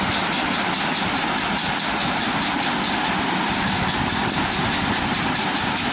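Steady mechanical hum with an even ticking about five times a second.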